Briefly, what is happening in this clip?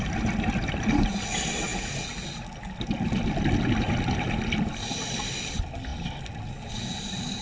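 Scuba diver breathing through a regulator underwater: a short hissing inhale.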